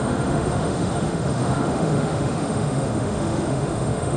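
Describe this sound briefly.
Jet engines of a Boeing 777 at takeoff power.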